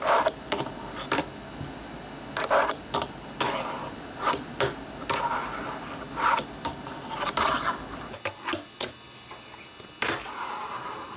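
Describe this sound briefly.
Fingerboard skating on a wooden tabletop. Wheels roll.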